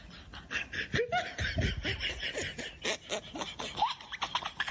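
Laughter: a run of snickering and chuckling bursts, rising and falling in pitch.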